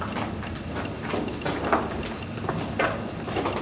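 A handful of short, soft clicks and knocks at uneven intervals over a steady hiss of background noise.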